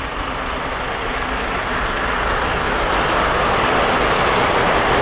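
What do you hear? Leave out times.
Three-cylinder LNER Peppercorn A1 Pacific steam locomotive 60163 Tornado approaching under steam at speed with its train. The exhaust and running noise grow steadily louder as it nears.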